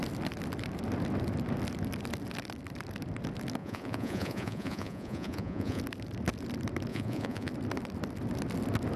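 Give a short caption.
Hurricane wind buffeting the microphone in gusts, with rain falling on wet pavement.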